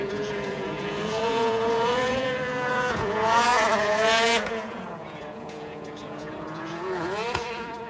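Drift car's engine revving hard as the car slides with its tyres spinning and smoking: the engine note wavers, climbs to its loudest peak about three and a half seconds in, drops away, and rises briefly again near the end.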